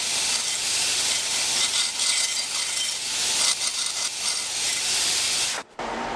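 1084 high-carbon steel knife blank being profiled on a 36-grit belt on a 2x72 belt grinder: a harsh grinding hiss that swells and eases as the steel is worked against the belt. About five and a half seconds in it cuts off abruptly, and a steadier, quieter hiss with a low hum follows.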